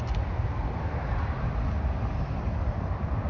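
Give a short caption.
Road traffic noise: a steady low rumble of passing vehicles.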